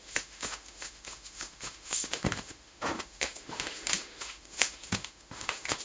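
A tarot deck being shuffled by hand: an irregular run of papery flicks and taps of cards against each other.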